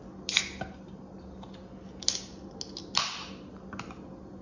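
Fingers working the pull-tab of a mini aluminium soda can: several sharp clicks, with one snap about three seconds in followed by a short fading hiss as the carbonated can is opened.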